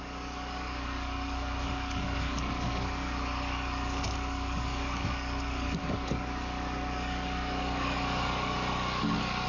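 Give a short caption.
Log splitter's engine running steadily.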